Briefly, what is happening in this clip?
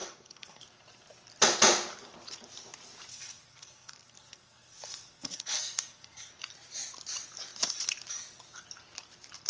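Paper money being handled and folded on a table: soft crinkles, rustles and small taps.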